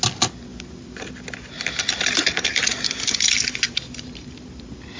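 Small die-cast toy trucks being handled on a table: two sharp clicks just after the start, then a run of light clicks and taps from about two to three and a half seconds in.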